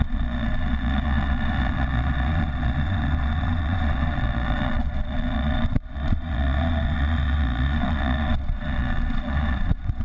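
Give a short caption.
BMW K75 motorcycle's inline three-cylinder engine running under way, its pitch slowly rising and falling with throttle and speed.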